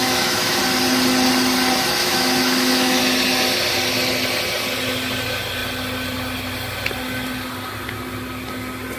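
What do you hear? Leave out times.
Running noise from an open, powered Haas CNC control cabinet.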